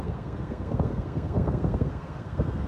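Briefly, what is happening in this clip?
Wind rumbling on the microphone during a ride along a city road, with vehicle and road noise underneath and many small uneven knocks.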